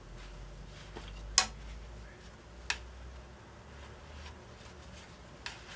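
Hard clicks and knocks of tools and parts being handled on a workbench while braces are glued to a guitar top. There is one sharp knock about one and a half seconds in, a lighter one a second later, and two close together near the end, over a low hum.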